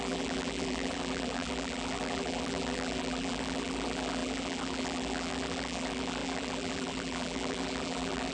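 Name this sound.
room hum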